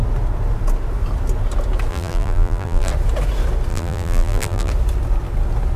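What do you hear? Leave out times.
Low, steady engine and road rumble inside a Land Rover SUV's cabin as it rolls slowly through a parking lot, with scattered faint clicks and knocks.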